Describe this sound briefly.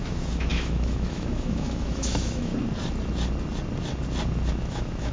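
Pencil lead of a Koh-i-Noor Tecnigraph scratching across paper in short sketching strokes.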